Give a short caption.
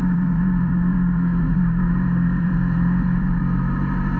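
Motorcycle engine under way on the road, its pitch rising as it accelerates.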